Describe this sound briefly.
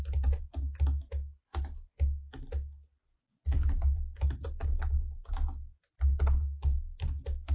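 Typing on a computer keyboard in three quick runs of keystrokes, each keystroke a short click with a low thud. A pause follows.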